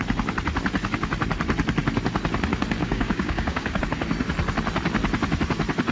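Helicopter rotor chopping steadily in rapid, even beats over a low engine rumble.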